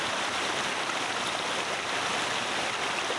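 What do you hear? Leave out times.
Steady rushing of a shallow mountain stream running over rocks.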